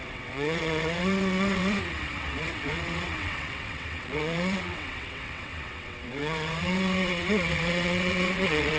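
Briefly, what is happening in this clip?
A 125 cc two-stroke enduro motorcycle engine riding a trail: it revs up and eases off again and again in short bursts.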